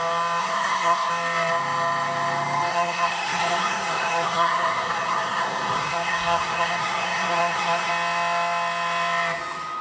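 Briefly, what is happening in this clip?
SEC-E9 CNC key machine milling a Honda HON66 key blank: its cutter spindle and drive motors run with a steady whine made of several held tones that shift in pitch as the cut moves along the blade.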